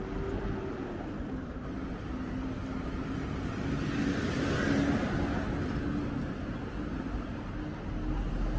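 Road traffic on a city street: a steady hum of engines and tyres, with one vehicle passing close and loudest about four to five seconds in.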